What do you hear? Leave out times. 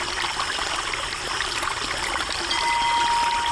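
Water pouring from a bamboo spout onto stones, a steady splashing stream.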